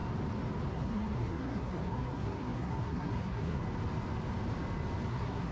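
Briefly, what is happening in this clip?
Case IH 8250 combine harvester and a Case IH Magnum tractor pulling a grain cart running at work in a corn field: a steady, loud machinery drone of engines and threshing, with a faint steady whine.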